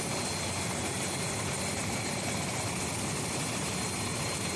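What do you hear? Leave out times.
Military light helicopter's turbine engine running on the ground with the main rotor turning: a loud, steady rush with a thin high whine.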